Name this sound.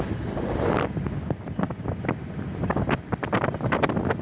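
wind noise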